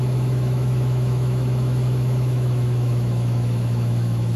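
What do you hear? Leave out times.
Cessna light aircraft's engine and propeller droning steadily, heard from inside the cabin on approach to landing.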